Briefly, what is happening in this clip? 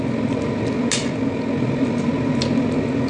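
Cooked crab shell being cracked and picked apart with fingers and teeth, with wet chewing; a handful of sharp cracks come at uneven intervals.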